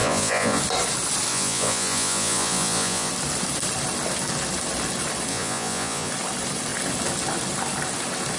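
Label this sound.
frying food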